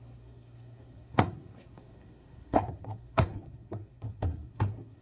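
Plastic rear cover of a top-loading washing machine being closed and pressed into place by hand: a series of about seven sharp knocks and snaps of plastic on plastic, the loudest about one and three seconds in.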